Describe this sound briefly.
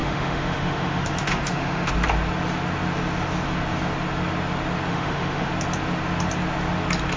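Computer keyboard and mouse being used: scattered key presses and clicks in small clusters, over a steady low hum.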